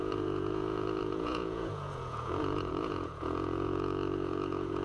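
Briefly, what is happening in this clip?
Dirt bike engine running hard on a rough trail, its pitch rising and falling as the throttle opens and closes.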